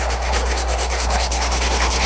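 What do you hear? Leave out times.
Colored pencil scratching on paper in rapid back-and-forth shading strokes, layering blue over a shaded area, with a steady low hum underneath.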